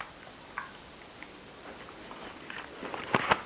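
Light plastic clicks and knocks from a homemade BB rifle being handled, its rod pushed into the tic-tac-box magazine, ending in three sharp clicks in quick succession near the end.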